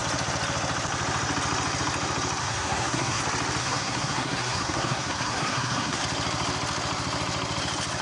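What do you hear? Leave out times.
Kentavr MB 1010DE-6 walk-behind tractor's single-cylinder diesel engine running steadily while driving a belt-driven shaker potato digger along a row.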